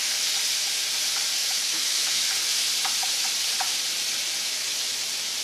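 Diced marinated pig heart sizzling steadily in hot olive oil in a cast-iron skillet while it is stirred with a wooden spoon. A few light clicks come a little past the middle.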